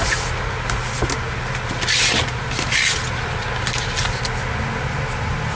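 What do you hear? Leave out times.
Hands handling a MacBook and smoothing a vinyl skin onto it: scattered light knocks and taps.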